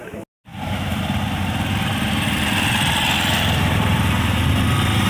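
A motor vehicle's engine running steadily with a low, even hum, growing a little louder. It starts abruptly about half a second in and cuts off just before the end.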